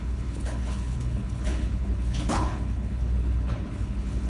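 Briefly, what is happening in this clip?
Interior running noise of a TGV EuroDuplex bar car on the move.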